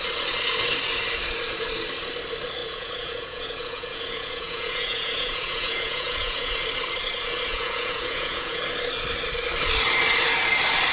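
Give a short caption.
Manual push reel mower being pushed through grass.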